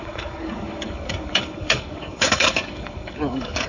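Sharp metallic clinks of hand tools and metal parts being handled. There are single clinks about a second and a half and two seconds in, then a quick cluster of them a moment later.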